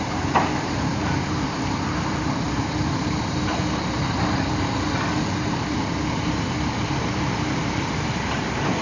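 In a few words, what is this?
siren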